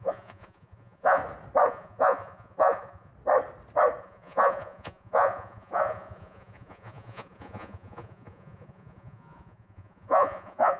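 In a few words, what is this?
dog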